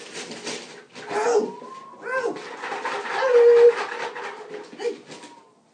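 Golden retriever whining in a few drawn-out high tones, over the rustle and tearing of wrapping paper.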